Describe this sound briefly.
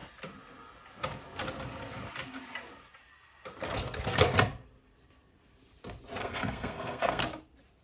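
Akai VS-G205EDG VCR's tape mechanism clicking and whirring in several bursts after being stopped.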